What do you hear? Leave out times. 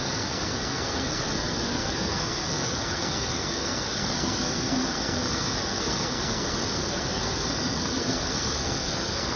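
Steady outdoor city ambience: an even wash of noise without distinct events, with faint voices of passers-by now and then.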